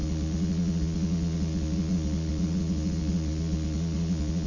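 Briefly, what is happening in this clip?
Steady electrical mains hum with several overtones, unchanging throughout. It is the hum of the tape playback and transfer equipment on an otherwise silent film soundtrack.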